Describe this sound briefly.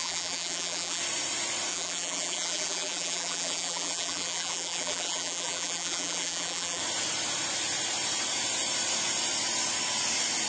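Engine-driven generator set running steadily on gas from a biomass gasifier: a continuous, even machine noise that does not change.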